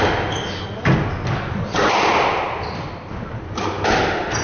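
Squash rally: four sharp smacks of the ball off rackets and walls, roughly a second apart, each ringing on in the enclosed court, with short high squeaks of court shoes on the wooden floor between hits.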